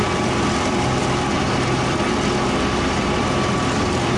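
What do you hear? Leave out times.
Kubota M4-071D tractor's diesel engine running steadily at working speed while driving a Woods BW12 batwing rotary mower: a constant, unchanging drone with a steady high tone over it.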